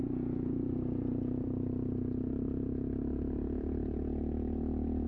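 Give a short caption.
Off-road vehicle engine heard from on board while riding a dirt trail, running at a steady drone.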